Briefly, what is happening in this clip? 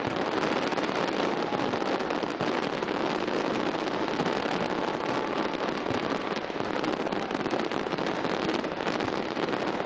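A large fireworks display going off in a dense, continuous barrage of crackles and bangs.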